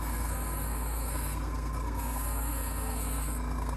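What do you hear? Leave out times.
Airbrush spraying paint at about 15 psi.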